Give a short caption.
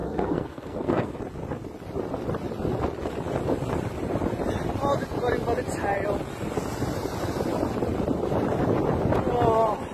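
Wind buffeting the microphone over waves breaking on a sandy shore, the wind gusting unevenly throughout.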